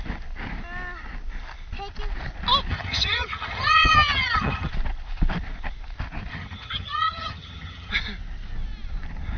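A child's high-pitched wordless cries and squeals, several short ones rising and falling in pitch and the longest a little after three and a half seconds in. Wind buffets the microphone throughout.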